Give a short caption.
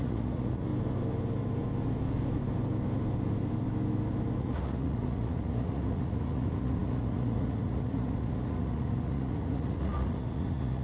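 Motorcycle engine running steadily at cruising speed, with wind noise.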